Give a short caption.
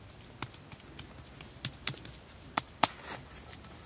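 Bare hands patting and pressing wet mud plaster onto a mud wall: irregular soft slaps and clicks.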